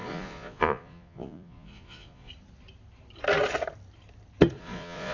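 Knocks and clinks of a plastic Vitamix blender jar holding rinsed, soaked pumpkin seeds as it is handled and set down on a wooden cutting board. There is a short scraping rattle a little past the middle, and the loudest knock comes near the end.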